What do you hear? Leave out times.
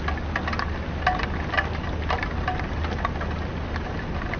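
Light rain dripping on a tiled roof: irregular single drops tapping sharply on the tiles, over a steady low hum.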